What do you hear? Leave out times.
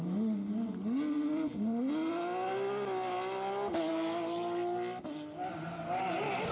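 Porsche 911 rally cars' flat-six engines at full throttle, revving high and stepping up through the gears as they pass.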